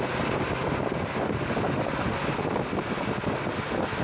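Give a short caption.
Bus travelling along a road, heard from inside: steady engine and road noise with a rattle.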